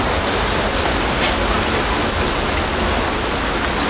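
Steady rain falling, with a few sharper drips now and then.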